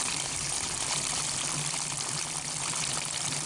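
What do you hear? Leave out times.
Water gushing steadily in two streams from a leak in a hooped wooden barrel and splashing onto the grass and weeds below.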